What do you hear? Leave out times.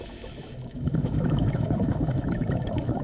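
A scuba diver breathing through a regulator, heard through a GoPro's underwater housing. Each breath is a short hiss on the inhale.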